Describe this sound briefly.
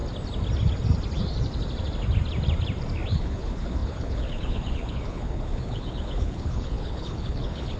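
Several birds chirping and trilling in quick, irregular phrases over a low, gusty rumble of wind on the microphone that swells a few times.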